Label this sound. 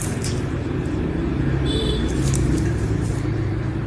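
vehicle engine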